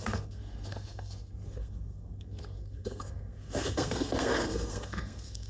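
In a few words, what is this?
packaging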